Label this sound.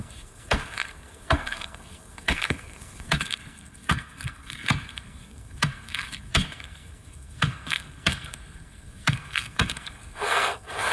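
axe and saw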